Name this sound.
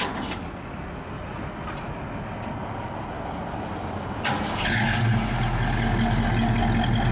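car engine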